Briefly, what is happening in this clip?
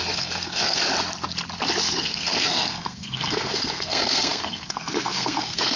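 Shallow muddy water splashing and sloshing irregularly as someone wades and scoops with a bucket in a rice-paddy channel.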